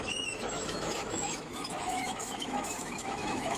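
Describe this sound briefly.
Crawler bulldozer's diesel engine running.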